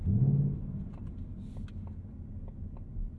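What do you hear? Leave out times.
Ford Mustang Bullitt's 5.0-litre V8, heard inside the closed cabin while driving, running as a steady low drone.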